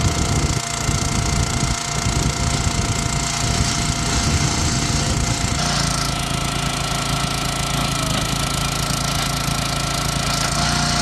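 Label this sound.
log splitter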